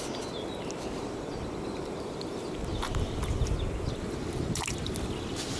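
Close handling noises as a crucian carp is unhooked by hand: a few soft clicks and rustles over a quiet background, with a low rumble coming in about halfway.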